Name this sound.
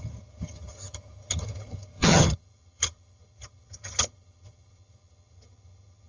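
truck door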